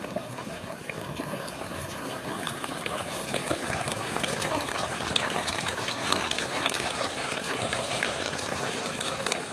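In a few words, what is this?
simmering curry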